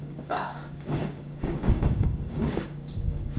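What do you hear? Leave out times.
Fabric rustling and soft bumps as a blanket and cushions are handled close to the microphone, coming in irregular bursts over a steady low hum.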